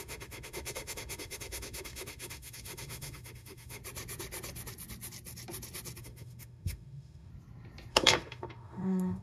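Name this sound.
silicone mat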